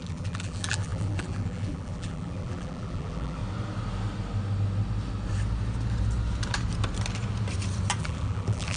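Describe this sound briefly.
Cotton-paper 100-euro banknotes rustling and crackling as they are handled and flexed, in scattered short crisp crackles, over a steady low hum.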